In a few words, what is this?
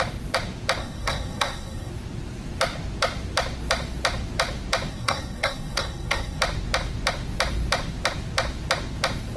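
ratchet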